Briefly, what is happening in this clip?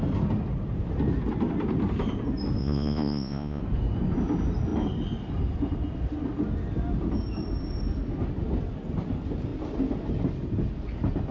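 Passenger train running on the rails, its wheels rumbling and clattering over the track.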